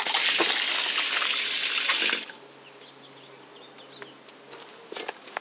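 Water rushing from an opened garden hose line as a steady hiss, starting abruptly and cutting off suddenly after about two seconds.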